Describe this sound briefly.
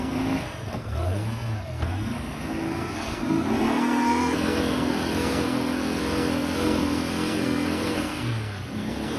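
Ford Explorer's engine revving hard and held at high revs under heavy load as the SUV claws up a steep, rutted dirt climb.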